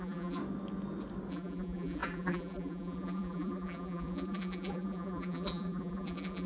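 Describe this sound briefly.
Small, sharp clicks and light taps from turning the adjustment screw of a red dot sight mounted on a shotgun.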